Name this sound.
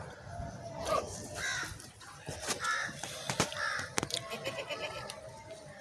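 crow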